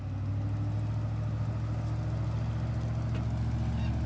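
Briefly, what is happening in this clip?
Pickup truck engine running steadily under load as it pulls a trailer heaped with cut corn stalks through a muddy field.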